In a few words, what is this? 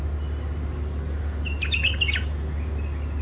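bulbul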